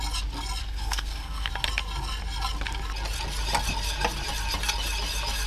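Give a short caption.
Wire whisk stirring and scraping against a stainless steel saucepan, beating liquid and instant mashed potato mix as it thickens into mash.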